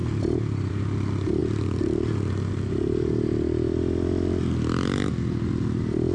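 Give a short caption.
Kawasaki KLX110R pit bike's single-cylinder four-stroke engine through a Big Gun EVO full exhaust, running under riding load on a dirt trail. The revs rise and fall over and over as the rider works the throttle and shifts gears.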